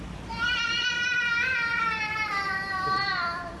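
A toddler's long, drawn-out wail: one held, high-pitched cry that starts about half a second in, lasts about three seconds and slowly falls in pitch.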